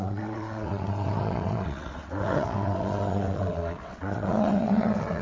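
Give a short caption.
German Shepherds growling in play while tugging on a rope toy: long, low growls one after another, broken by short pauses.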